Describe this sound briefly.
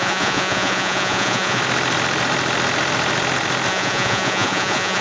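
Tractor-driven wheat thresher running steadily, tractor engine and threshing machinery together making a continuous unbroken drone while wheat is fed in.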